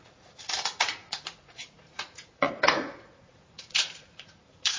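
Kitchen scissors snipping through the hard shell of a cooked king crab leg: a string of sharp, irregular crunchy cracks and snips, some louder than others.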